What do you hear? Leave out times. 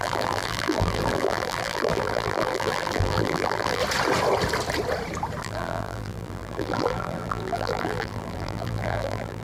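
Water splashing and sloshing in a shallow inflatable pool as feet stride and stamp through knee-deep water, in a quick uneven rhythm of splashes.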